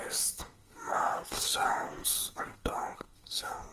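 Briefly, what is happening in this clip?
Close-miked ASMR mouth and tongue sounds: wet clicks, smacks and tongue pops in irregular bursts, mixed with breathy, whisper-like sounds.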